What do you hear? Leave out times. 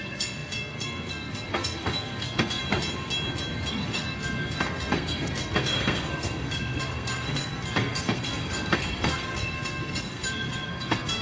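Freight train of boxcars and tank cars rolling past close by: a steady low rumble of steel wheels on rail, with irregular clacks and knocks as the wheels cross rail joints and a thin, steady high-pitched ringing over it.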